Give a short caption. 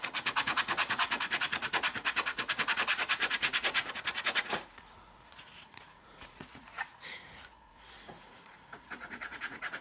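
Scratch-off lottery ticket being scratched, its coating scraped off in quick rapid strokes. There are two spells of scratching.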